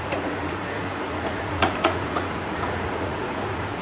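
Wooden spatula scraping and tapping against a non-stick frying pan while flipping omelette-coated bread slices, with a few sharp clicks, the loudest about two seconds in and just before the end. Oil sizzles softly underneath.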